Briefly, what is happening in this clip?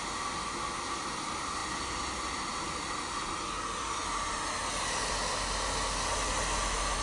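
Handheld hair dryer blowing: a steady rush of air with a whining motor tone.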